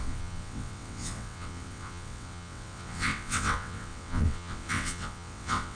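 A few faint, separate clicks of computer keys and buttons over quiet room tone, about six in all and irregularly spaced, most of them in the second half.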